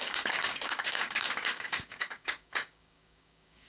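A small audience applauding, many hands clapping irregularly, thinning out and stopping near the end.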